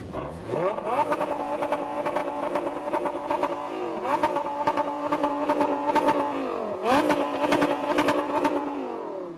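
Lamborghini Gallardo's V10 engine revved three times while parked. Each time it climbs quickly, holds steady at high revs for a couple of seconds, then drops back, and it settles toward idle near the end.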